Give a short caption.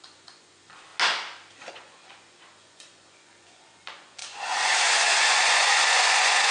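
Small faint clicks.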